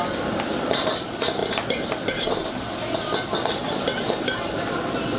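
A metal ladle clanking and scraping irregularly against a wok while stir-fried food sizzles over a high gas flame.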